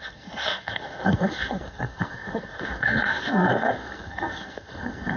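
Two dogs play-fighting on bedding: irregular scuffling and short dog vocal noises, loudest from about two and a half to three and a half seconds in, with one sharp click partway through.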